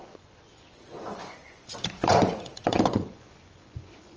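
Wooden knocks and clatter from a homemade rig of wooden boards, compression springs and a twisted-string bobbin as it is worked by hand, with a quick run of sharp knocks about two to three seconds in.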